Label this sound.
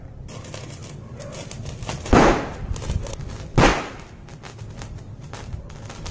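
firecracker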